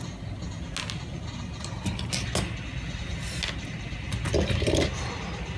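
A few sharp, separate clicks from handling a spring-loaded desoldering pump and soldering iron, then a short clatter about four and a half seconds in as the pump is set down on the desk, over a faint low hum.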